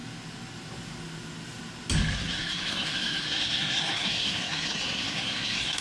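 Eurotech 730-SLY CNC turning center running with a steady machine hum. About one and a half seconds in there is a sudden thump, after which a steady hiss joins the hum; a sharp click comes near the end.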